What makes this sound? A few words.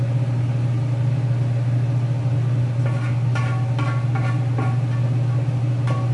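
frying pan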